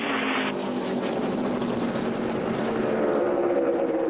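Engines of a pack of NASCAR stock cars running at speed, a steady drone of several overlapping pitches that sag slightly near the end as the field comes off the throttle during a multi-car wreck.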